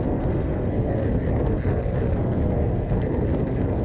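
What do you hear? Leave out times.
Motorcycle cruising at steady road speed: engine and road noise mixed with loud, steady wind buffeting on the microphone.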